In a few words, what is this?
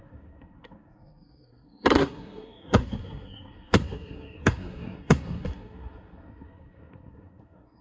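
fireworks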